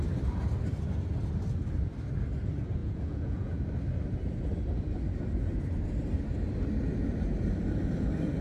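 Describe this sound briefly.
Freight train cars rolling steadily past at close range: a continuous rumble of steel wheels on the rails.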